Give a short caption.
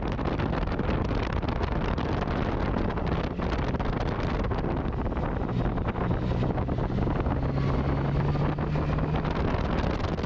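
Wind rushing over the microphone of a Yamaha MT-09 Tracer motorcycle on the move, with the bike's three-cylinder engine running underneath.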